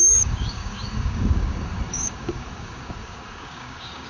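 Gundog handler's whistle: one long, steady, high blast that stops about half a second in, then a short peep about two seconds in. Faint bird chirps can be heard alongside.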